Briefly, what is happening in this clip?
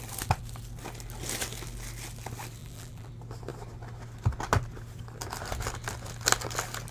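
Panini Prizm football card packs being torn open and their wrappers crinkled by hand, in irregular bursts, over a steady low hum.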